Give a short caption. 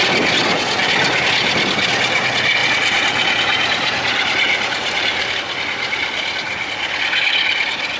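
Steam-hauled railtour train passing close by: a steady, loud rushing rumble of wheels on rail.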